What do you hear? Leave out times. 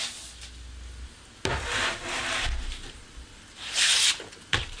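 Kitchen utensils handled during baking prep.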